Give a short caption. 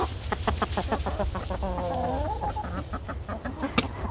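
Hens clucking, with several drawn-out calls from the flock as the treat is handed out.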